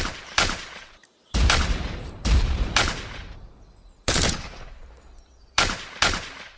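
Battlefield rifle gunfire: about eight separate shots, each with an echoing tail. The two loudest, about one and a half and two and a half seconds in, carry a deep boom.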